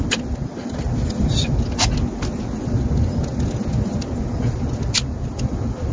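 Handling noise from a plastic transducer mount and its rubber-coated cable being coiled and worked by hand: a few sharp clicks, the loudest near the end, over a steady low rumble.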